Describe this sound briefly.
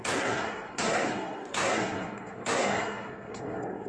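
AR-15 rifle firing .223 in a steady semi-automatic string.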